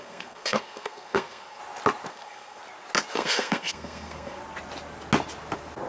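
Basketball bouncing on a concrete driveway: about eight sharp, separate bounces at uneven intervals.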